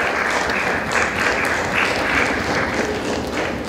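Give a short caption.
Theatre audience applauding a dance company's curtain call.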